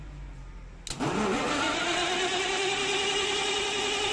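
Perkins diesel engine starting: a sharp click about a second in as the starter engages, then the engine fires and quickly rises in pitch before settling into steady running. The start shows the newly installed starter relay is wired correctly.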